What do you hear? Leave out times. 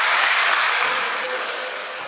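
A basketball bouncing on an indoor court.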